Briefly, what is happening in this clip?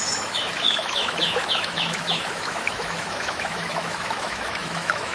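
A stream running steadily.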